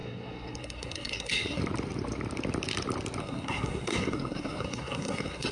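Water bubbling in a bong as a hit is drawn through the lit bowl, with a sharp click near the start and another about four seconds in. Near the end the rush grows louder as the bowl is pulled to clear the smoke.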